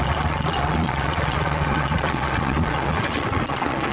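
Small engine running steadily at low speed, with a fast, even low chugging.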